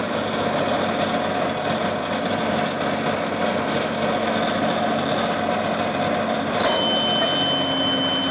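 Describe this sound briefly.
McHale Fusion baler-wrapper running steadily, a drone with a held pitch.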